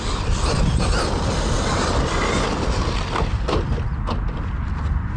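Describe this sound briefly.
Wind buffeting the camera microphone in a steady low rumble.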